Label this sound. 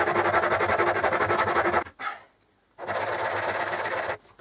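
hand sanding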